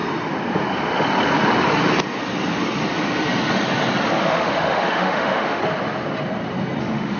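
Class 156 Super Sprinter diesel multiple unit passing close by over a level crossing: underfloor diesel engine and wheels on the rails, a steady rumble that fades as the rear of the train goes by near the end.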